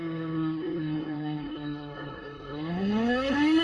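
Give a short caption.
Fire siren sounding for a memorial minute.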